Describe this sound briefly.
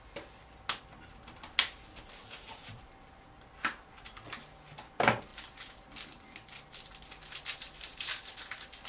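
Plastic shrink wrap being torn and crinkled off a trading-card box, in crackling bursts.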